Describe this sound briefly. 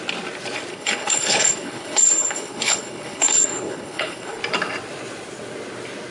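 Metal clicks and clinks of a John Deere 4020 engine's connecting rod cap and bolts being loosened by hand and the cap lifted off the crankshaft journal, to read the Plastigage strip for rod bearing clearance. Small scattered ticks.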